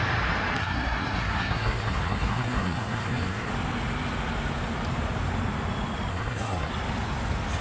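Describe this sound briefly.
Road traffic: a steady rumble of passing cars and trucks.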